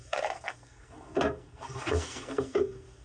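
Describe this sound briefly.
Clear plastic drawer organizers filled with washi tape rolls being handled and moved on a table: irregular plastic clicks, taps and knocks.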